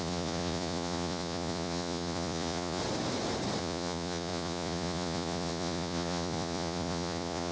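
Steady outdoor background noise: an even rushing hiss with a faint low hum underneath and no distinct events.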